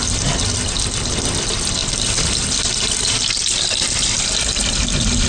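Tap water running steadily into a sink, a little louder about three and a half seconds in.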